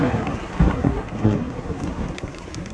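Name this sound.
thunderstorm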